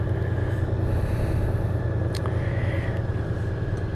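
Honda Gold Wing GL1800 flat-six engine idling steadily with a low, even rumble, and a light click about two and a half seconds in.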